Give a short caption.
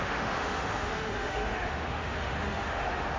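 Steady outdoor road-traffic noise, an even rumble and hiss with no distinct events.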